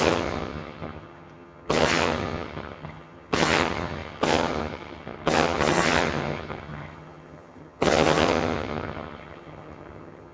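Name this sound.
fireworks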